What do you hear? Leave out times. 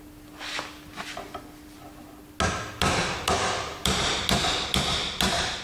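Hammer blows on steel, collapsing a worn tractor kingpin bush inward at its join inside its cast housing so that it can be driven out. A few light taps come first.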